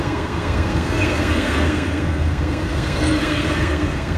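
Double-stack intermodal freight cars rolling past: a steady rumble of steel wheels on the rails.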